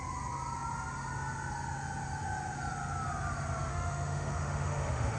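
Fire engine siren wailing as the truck approaches, its tone winding slowly down over about five seconds while a second tone rises and falls, over the truck's steady engine hum. A louder burst of noise comes near the end.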